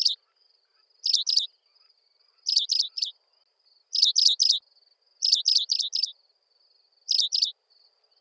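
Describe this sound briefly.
African pipit calling.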